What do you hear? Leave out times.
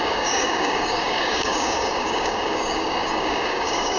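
Small birds calling.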